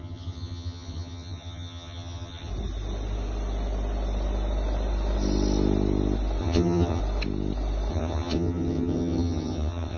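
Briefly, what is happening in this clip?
Becker U4 630 SA-K oil-lubricated rotary vane vacuum pump running under power with a steady hum.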